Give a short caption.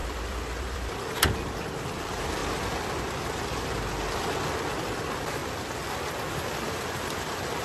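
Heavy rain falling steadily on a tent, a even hiss.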